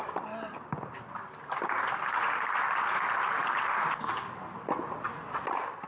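Tennis crowd applauding for about two and a half seconds after a point, with a few sharp knocks, such as tennis ball hits or bounces, before and after.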